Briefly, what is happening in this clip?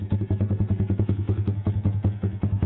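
Yamaha R15 V3's 155 cc single-cylinder engine running through an AR Austin aftermarket exhaust.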